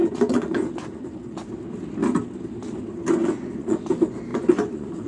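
A motor vehicle engine running steadily, with scattered clicks and knocks over it.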